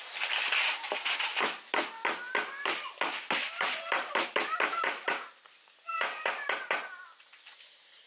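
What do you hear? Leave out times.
A kitchen knife chopping lemongrass stalks on a wooden cutting board.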